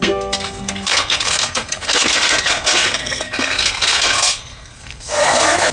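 Metal trolley floor jack clattering and clinking as it is let down and dragged out from under the car across paving stones.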